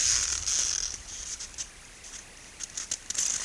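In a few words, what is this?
moose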